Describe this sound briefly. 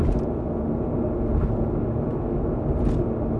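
Road noise of a car driving at speed on an expressway, recorded from inside by a dashboard camera: a steady tyre and engine rumble with a faint hum.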